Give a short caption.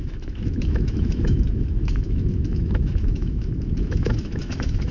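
Mountain bike riding fast down a dirt and gravel trail, heard through a bike-mounted camera: a constant low rumble of wind and tyre noise with frequent rattling clicks from the bike and trail stones.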